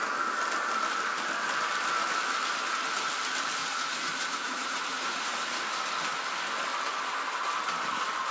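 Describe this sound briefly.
Model trains running on the layout: the steady whine of small electric motors over a continuous hiss and rattle of wheels on track.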